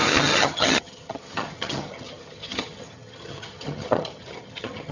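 Cordless drill-driver running for about a second, tightening a door hinge screw that had worked loose. After it come a few light knocks and some clatter.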